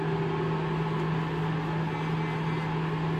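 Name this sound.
machine hum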